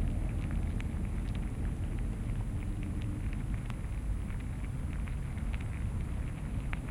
Poznan, Wilda district, yard of closed car school - contact microphones
sounds of ants in their hill. someone had JrF contact microphones plugged into their zoom recorder and left headphones on the ground. recording is made by placing sony d50 mics into one of the earpieces of the headphones. the surrounding sound got picked up anyway. Chris Watson unwittingly cutting into my recording by talking to other workshop participants.